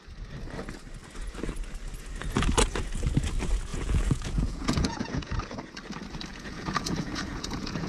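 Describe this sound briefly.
Hardtail mountain bike rattling and clattering over rough, rocky trail: tyres on dirt and rock, with the bike knocking over each bump.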